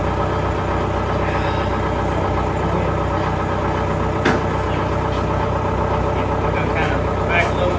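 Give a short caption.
An engine idling steadily, a constant even drone with no revving, with faint voices and the odd clank of work in the background.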